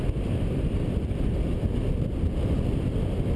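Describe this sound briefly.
Wind rushing over a GoPro HD Hero's microphone on a road bike riding at speed: a steady, loud low rushing noise, with a few faint ticks.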